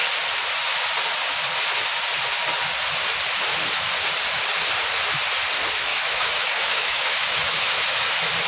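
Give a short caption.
A steady, even hiss, high-pitched and unchanging, with no distinct events.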